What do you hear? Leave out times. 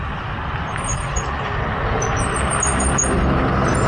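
A bus approaching and passing close by, its engine growing steadily louder.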